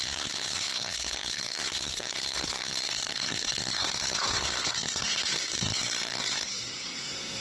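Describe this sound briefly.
MIG welding arc on a vertical-down (3F) fillet weld in steel, a steady crackle of rapid clicks from the arc and spatter.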